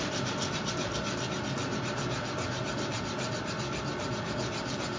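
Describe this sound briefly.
Hand file rasping in quick strokes on the gap ends of a Meehanite cast-iron piston ring, opening the ring gap to size, over a steady background hum.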